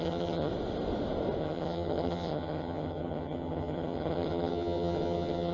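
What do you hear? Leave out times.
Ocean waves surging and washing over a rock ledge.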